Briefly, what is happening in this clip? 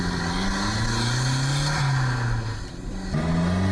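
Turbocharged Toyota MR2 AW11 four-cylinder accelerating hard under load.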